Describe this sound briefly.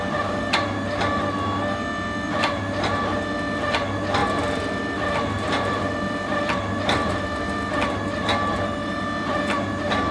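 Hydraulic forging press running.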